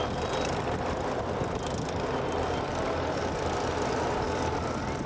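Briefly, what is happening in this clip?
Menck M40 cable-operated backhoe excavator working, its engine running steadily as it digs and swings the bucket.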